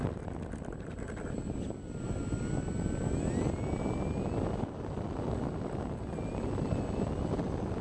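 RC model airplane flying overhead, its motor whine gliding up and down in pitch over a steady rushing noise.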